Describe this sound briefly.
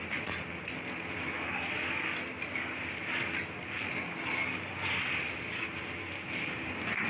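Paratha cooking on an iron tawa over a gas stove: a steady hiss.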